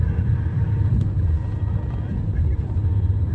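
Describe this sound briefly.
Steady low road and engine rumble inside a moving vehicle's cabin at highway speed.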